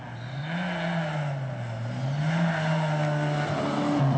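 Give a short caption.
Rally car engines revving hard on a stage. The pitch climbs and drops again and again as the cars go through the gears and lift for corners, among them a Škoda Favorit's four-cylinder.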